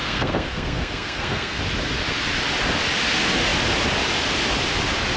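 Strong wind blowing hard across the microphone: a loud, steady rushing noise with gusty buffeting.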